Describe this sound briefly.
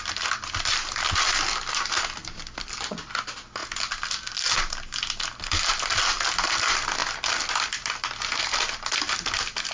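Plastic wrappers of trading card packs crinkling in uneven bursts as the packs are handled, pulled from their box and stacked.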